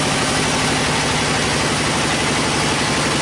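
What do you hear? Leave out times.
Band sawmill running, its blade cutting through a large log with a steady machine drone.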